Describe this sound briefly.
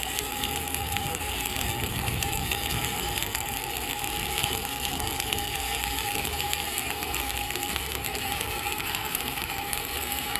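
Stick welding (SMAW) arc from a 7018 electrode laying a cap pass on a steel fillet weld: a steady sizzle with a faint steady whine under it.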